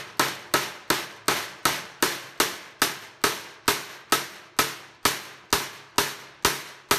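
Steel claw hammer driving a nail into a pine birdhouse board: a steady run of about seventeen sharp, loud blows, a little over two a second, each with a short ring.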